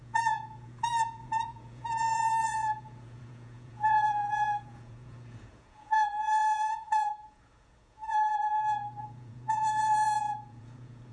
Homemade paper whistle
I literally blew on a regular sheet of paper to produce a whistle sound
home-made, homemade, instrument, whistle